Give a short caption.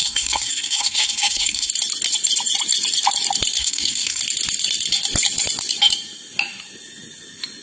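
A stirring rod clinking and scraping rapidly against a glass dish as an oil and water mixture is stirred vigorously to form the cold cream emulsion.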